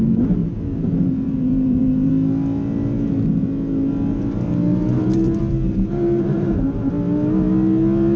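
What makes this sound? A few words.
car engine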